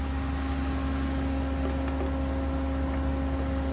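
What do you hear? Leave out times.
Mercedes-AMG G65's twin-turbo V12 idling.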